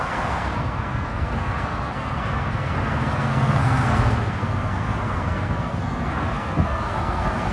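Outdoor traffic ambience: a steady wash of road noise with a low rumble that swells about three to four seconds in.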